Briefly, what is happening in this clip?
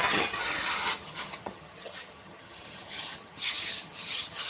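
A metal pizza peel scraping and rubbing across a floured wooden board as it is worked under a topped pizza, in a series of short rasping scrapes.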